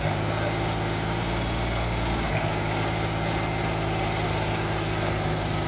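Farm tractor's diesel engine running steadily under load, pulling a loaded trolley stuck in mud: a low, even drone that shifts slightly in pitch about one second and two seconds in.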